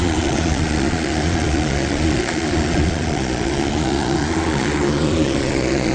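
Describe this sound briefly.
Turboprop engine of an ATR airliner running steadily on the ground: a loud, even hum with a strong steady tone.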